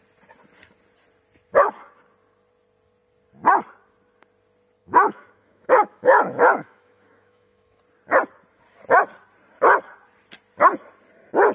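Irish setter giving a run of short barks, about a dozen, irregularly spaced with a few in quick succession, while digging with its nose and front paws in loose soil.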